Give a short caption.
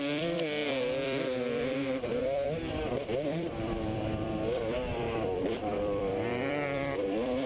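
Motocross dirt bike engine revving hard and easing off over and over as it is ridden through corners and down a straight, heard close-up from the rider's helmet.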